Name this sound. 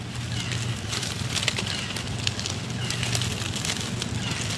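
dry leaves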